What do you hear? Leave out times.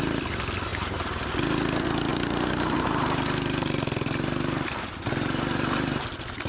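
Shineray 250cc motorcycle engine running at idle, its pitch wavering slightly.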